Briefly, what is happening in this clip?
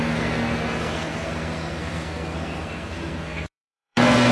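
Steady low mechanical hum, like a running engine or machinery, over outdoor background noise.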